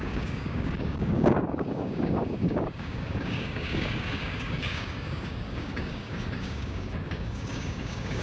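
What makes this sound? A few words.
freight train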